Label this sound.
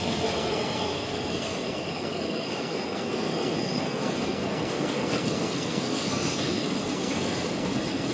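train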